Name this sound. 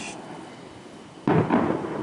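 fireworks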